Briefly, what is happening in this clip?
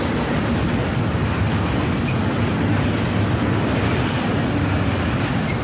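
Freight train of covered hopper wagons rolling past at close range, a steady loud rumble of wheels on the rails that does not let up.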